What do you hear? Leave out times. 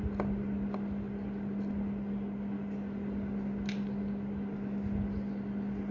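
Steady low hum over a background hiss, like a mechanical fan or room equipment running, with a few faint small clicks of steel tweezers on the watch movement.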